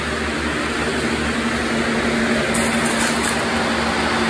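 Steady mechanical hum with a constant low tone, like a fan or other household appliance running in the room.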